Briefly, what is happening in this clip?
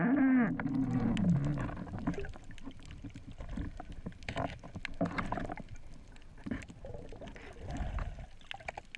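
Underwater sound of a spearfishing dive picked up by the camera.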